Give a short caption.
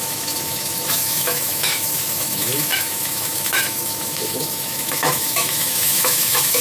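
Sliced onions and ginger sizzling in hot oil in an aluminium pot.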